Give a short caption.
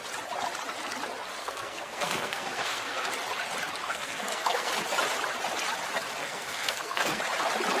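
Water trickling and lapping, a steady gentle wash with small swells and light splashes.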